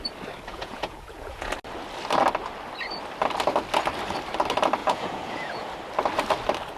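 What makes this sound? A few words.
water splashing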